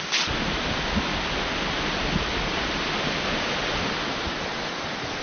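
Wind buffeting the microphone in gusts, over a steady rushing hiss of outdoor air.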